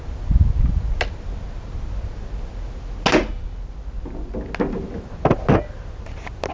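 .177 air pistol shots, sharp cracks rather than bangs: a faint click, a loud shot about a third of the way in, then a quick cluster of knocks and cracks with the loudest near the end, as a plastic milk jug on a wooden table is hit and tips over. The sound cuts off abruptly shortly before the end.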